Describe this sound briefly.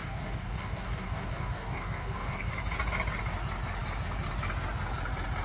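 Diesel engine of a rebuilt cab-over truck running steadily as the bare-chassis truck drives slowly forward.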